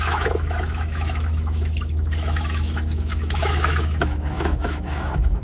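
Cloth scrubbing and wiping on a car's interior plastic door trim, a busy, irregular rubbing texture over a steady low hum.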